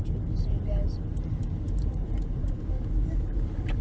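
Inside a moving car: a steady low rumble of engine and tyres on the road as the car drives slowly.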